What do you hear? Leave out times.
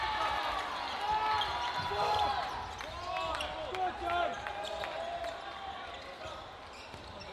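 Indoor cloth-dodgeball play: players shouting calls to one another over the repeated thuds of cloth dodgeballs hitting the wooden court and the players.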